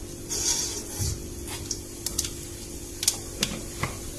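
Mustard seeds in hot oil and ghee: a short sizzle as they hit the oil about half a second in, then about half a dozen sharp, irregular pops as the seeds start to splutter.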